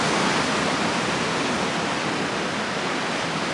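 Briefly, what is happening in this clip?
Surf breaking on a shingle beach.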